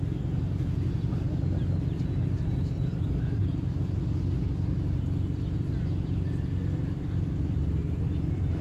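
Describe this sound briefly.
Steady low outdoor rumble, even throughout, with a few faint high chirps now and then.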